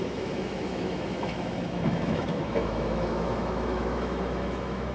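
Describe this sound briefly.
City street traffic: a steady low rumble of vehicles running past.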